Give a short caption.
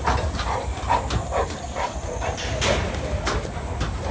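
Two Canary Mastiffs and a person in flip-flops moving about on concrete and turf.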